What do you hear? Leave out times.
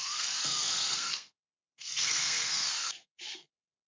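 Makita 18V cordless drill boring into a wooden brace in a series of short spurts and two longer runs, its motor whine rising and falling in pitch as the trigger is eased.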